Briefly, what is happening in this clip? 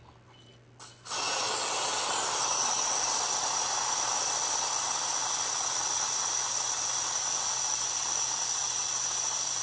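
Compressed air and rusty condensate blasting out of an air compressor tank's opened thumb-screw drain valve, a loud spraying hiss.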